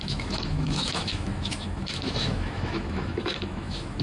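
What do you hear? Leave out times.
Scattered small clicks and rustles of fiber optic patch cords and plastic SC/APC connectors being handled and plugged into a test station's adapter port, over a faint steady low hum.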